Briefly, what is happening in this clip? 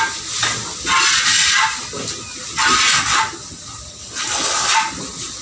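Milk squirting from a cow's teat into a pail during hand milking.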